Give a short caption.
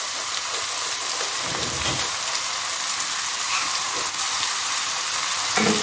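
Diced onion, green pepper and tomato sizzling in oil in a frying pan, with short knocks and scrapes from a wooden spatula stirring them.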